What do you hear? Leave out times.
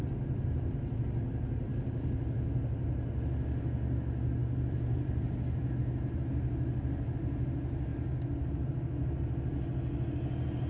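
Truck's diesel engine running under way with road rumble, heard from the cab.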